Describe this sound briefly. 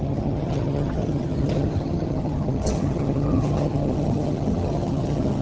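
Tokyo Metro 05 series subway car heard from inside as it pulls out of a station: a steady low rumble of wheels and running gear.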